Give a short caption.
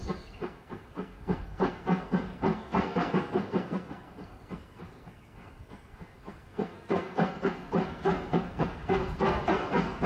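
Train running with a regular, rhythmic beat over a steady hum.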